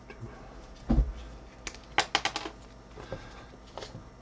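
Small things handled on a tabletop: scattered light clicks and taps, one dull thump about a second in, and a quick run of sharp clicks a little after two seconds.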